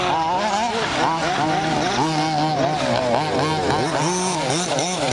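Several 1/5th-scale two-stroke petrol RC car engines revving up and down over and over as the cars race, their pitches rising and falling roughly every half second and overlapping.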